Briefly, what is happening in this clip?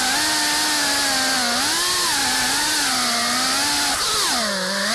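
FPV quadcopter's electric motors and propellers whining, recorded from the drone itself; the pitch wavers constantly and drops sharply a few times as the throttle is chopped and picked up again, with a steady rush of air underneath.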